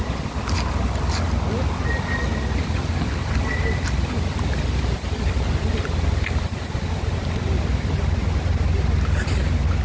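Steady low wind rumble on a phone's microphone, with a few faint clicks and two short, faint high tones in the middle.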